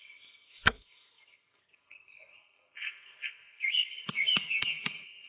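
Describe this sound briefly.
Birds chirping and twittering.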